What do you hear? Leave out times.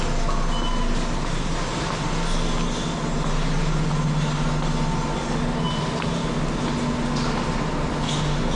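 Supermarket ambience: a steady low mechanical hum of the store's ventilation and refrigeration, with a few faint short beeps.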